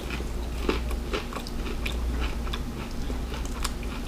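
A person chewing a bite of an oven-baked Mac n' Cheetos snack, its crisp coating crunching in short, irregular crackles.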